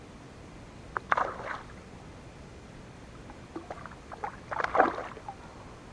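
A hooked fish thrashing and splashing at the water's surface beside a kayak, in two short bouts: about a second in, and again around three and a half to five seconds in.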